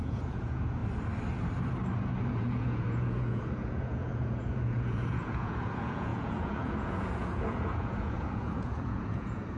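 Traffic noise from a nearby road, with a low engine hum for a few seconds that stops about five seconds in.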